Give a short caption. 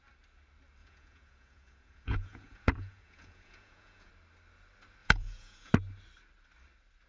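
Dodge M37 flathead straight-six running with a steady low hum, broken by five sharp knocks.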